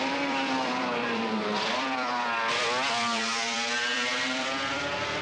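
Racing motorcycle engine running hard, its pitch falling and then rising sharply about two seconds in.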